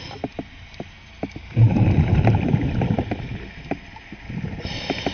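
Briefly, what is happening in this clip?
A diver breathing underwater through a regulator: a short hiss on each inhale.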